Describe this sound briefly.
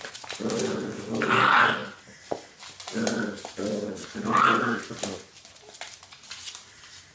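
Scottish terriers growling as they play tug of war with a cloth.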